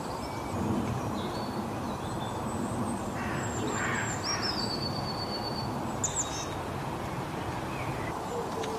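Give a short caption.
Small songbirds chirping and calling: scattered short high whistles, trills and falling notes over a steady outdoor hiss.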